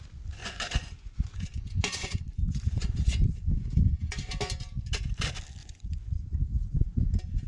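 Stainless steel camp stove parts (a Solo Stove wood-burning stove, its pot stand and a nesting steel cup) being taken apart and set down: a run of metallic clinks and clatters, a few ringing briefly, over a steady low rumble.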